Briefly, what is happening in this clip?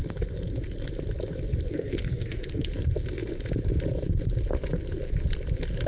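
Muffled underwater water noise picked up by a diver's camera, with scattered clicks.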